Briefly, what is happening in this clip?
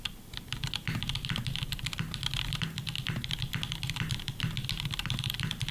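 Continuous typing on a custom mechanical keyboard: a Hiney TKL One, burger top mount with no foam, polycarbonate plate, lubed SP-Star Polaris White linear switches and GMK keycaps, resting on a deskmat. Keystrokes come in a dense stream.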